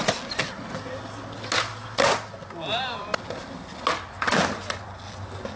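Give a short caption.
Skateboards doing flip tricks on smooth concrete: many sharp pops of the tail and slaps of the board landing, often in quick pairs, with wheels rolling between them.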